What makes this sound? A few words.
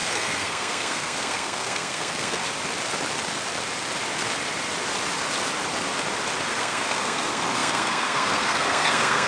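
background hiss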